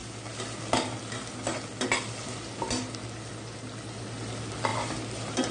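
Sliced onions, capsicum and beans sautéing in oil in a stainless steel pot: a steady sizzle, with the spatula scraping and knocking against the pot about six times as the mix is stirred.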